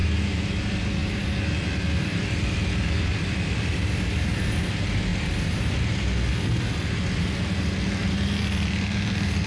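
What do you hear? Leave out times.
Electric dog grooming clippers running with a steady hum while shaving off a dog's matted coat.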